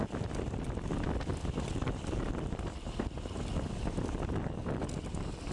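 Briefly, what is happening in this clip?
Mountain bike rolling fast over a dry dirt trail: tyre noise on the dirt and rattling knocks from the bike over bumps, under heavy wind buffeting on the microphone.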